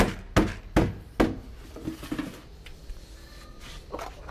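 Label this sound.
container lid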